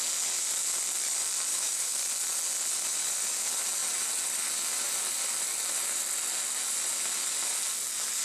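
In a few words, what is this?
welding arc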